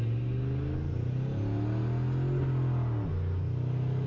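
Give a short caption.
Turbocharged 5.4-litre V8 of a 2003 Ford F-150 accelerating, heard from inside the cab.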